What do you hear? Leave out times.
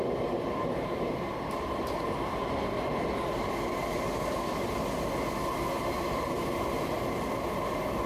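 SMRT C151C metro train running at speed, heard from inside the passenger car: steady wheel-and-rail rumble under a whine from the traction motors.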